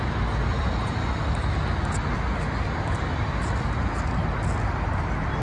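Steady outdoor city background: a low rumble under an even hiss, with faint high ticks now and then.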